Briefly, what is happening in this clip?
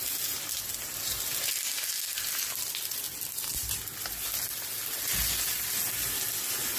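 A stuffed paratha frying in oil on a flat nonstick tawa over medium heat, sizzling steadily. A few soft knocks come from a spatula pressing it down and turning it over.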